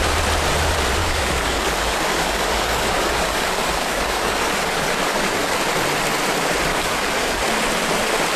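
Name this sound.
stream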